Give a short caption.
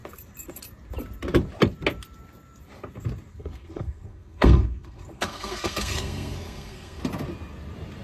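Scattered clicks and knocks.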